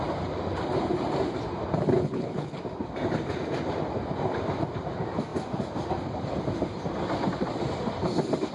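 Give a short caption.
Indian Railways passenger coach of the Darshan Express running along the track: a steady rumble with the rattle and clatter of wheels over the rails, heard from on board.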